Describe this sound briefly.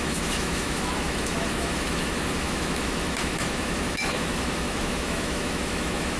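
Steady street background noise, an unbroken rumble and hiss, with a few short sharp knocks.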